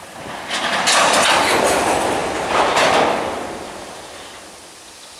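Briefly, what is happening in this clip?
A loud hiss of compressed air venting from the brake system of a standing freight train hauled by a 2M62UM diesel locomotive.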